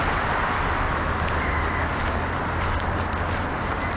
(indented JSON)
{
  "title": "Limerick City, Co. Limerick, Ireland - Walking along Condell Road",
  "date": "2014-07-18 14:35:00",
  "description": "heavy road traffic. walking on the raised footpath between the road and River Shannon. Interesting to note the difference in amplitude envelopes between vehicles approach from front or back. Faint seagulls on the left.",
  "latitude": "52.66",
  "longitude": "-8.65",
  "timezone": "Europe/Dublin"
}